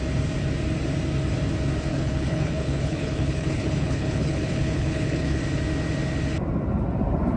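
Steady engine drone with a faint high whine above it. The upper hiss drops away abruptly near the end.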